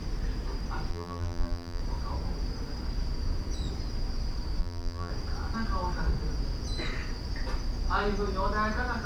Suzumushi-dera, Kyoto - small garden and suzumushi
suzumushi - bell cricket can be heard around here, voices of lecture on Zen Buddhism from inside the wooden house